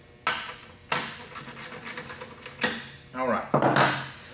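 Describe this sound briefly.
Burner mounting bolts on a gas forge being fastened with a wrench: scattered metal clinks and knocks.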